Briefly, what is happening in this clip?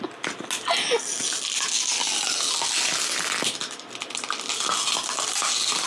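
Plastic drink bottles being bitten on their bottoms, crackling and crunching in rapid clicks that mimic biting into an apple.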